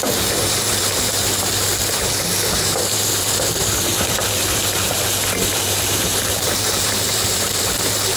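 Tomato sauce sizzling in a frying pan on an induction hob: a steady, even hiss, with a low hum underneath. A few faint ticks stand out now and then, from the grater work at the board.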